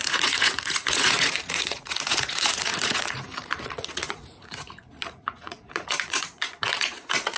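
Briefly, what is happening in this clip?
Plastic wrapper of a packet of mini yakgwa being opened and handled.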